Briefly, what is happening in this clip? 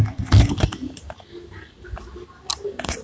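Handling noise from a foam squishy toy squeezed and rubbed against the phone's microphone: several short bursts of rustling crackle.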